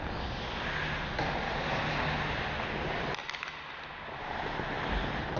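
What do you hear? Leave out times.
Hockey skate blades scraping and carving on ice while the skater moves, with wind rushing over the worn camera's microphone.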